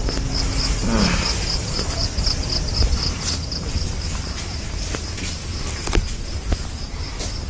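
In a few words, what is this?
insect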